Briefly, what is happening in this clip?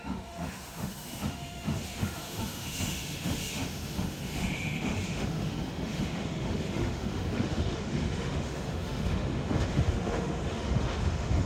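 Steam locomotive running.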